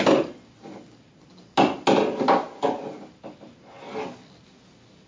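A broom sweeping a hardwood floor, its head scraping and knocking against the boards in short strokes: one at the start, then a quick run of about four near the middle.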